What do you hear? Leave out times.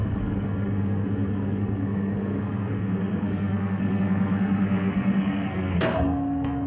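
Hydraulic press running with a steady low hum as the ram bears down on a ball, the hum growing a little louder and rougher.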